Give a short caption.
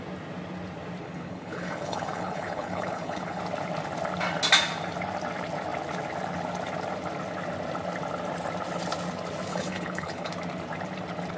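Mutton biryani gravy boiling and bubbling in a stainless-steel pot while it is stirred with a spatula, with two sharp clinks of the utensil against the pot.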